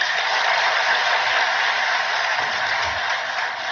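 A large audience applauding: a dense, steady clapping that breaks out abruptly and dies away near the end.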